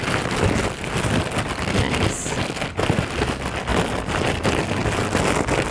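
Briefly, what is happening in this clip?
A plastic zip-top bag crinkling continuously as the raw chicken breasts inside are shaken and squeezed to coat them in a dry spice mix.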